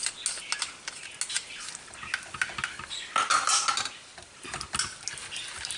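A spatula stirring thick chocolate pudding and cream in a stainless steel pot: irregular clicks, taps and scrapes against the pot, with a louder stretch of scraping about three and a half seconds in.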